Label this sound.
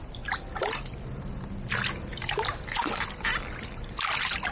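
water splash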